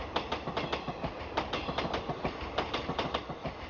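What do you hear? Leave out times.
Passing train's coaches, steel wheels clicking rapidly over the rail joints over a steady rumble.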